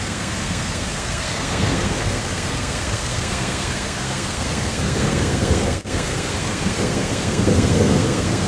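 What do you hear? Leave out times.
Heavy rain pouring down with thunder rumbling several times.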